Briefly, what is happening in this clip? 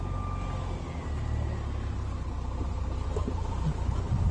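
JCB 3DX backhoe loader's diesel engine running steadily as the machine manoeuvres.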